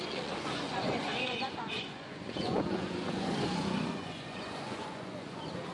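Busy street ambience: several people's voices talking over passing traffic, with a vehicle engine loudest from about two and a half seconds in for a second and a half.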